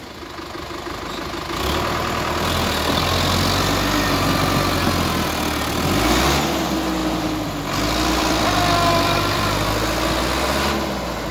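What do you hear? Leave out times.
Sonalika All Rounder 55 tractor's diesel engine running under load in mud, its speed rising and falling several times as it works.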